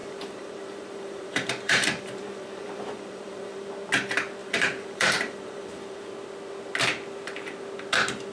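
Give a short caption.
AA batteries being pressed one by one into the KX3's spring-contact battery holder.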